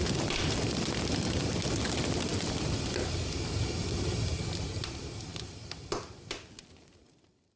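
Wood fire burning in a metal fire pit: a steady rushing crackle with sharp, scattered pops from the burning logs, fading out near the end.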